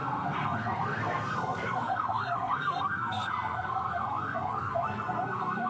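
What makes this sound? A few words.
siren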